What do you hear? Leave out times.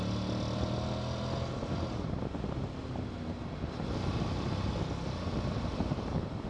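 Motorcycle engine running under way, its pitch rising and falling as the rider accelerates and changes gear, with steady wind rush on the microphone.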